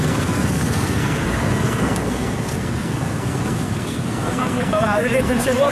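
Steady noise of street traffic, with people's voices coming in near the end.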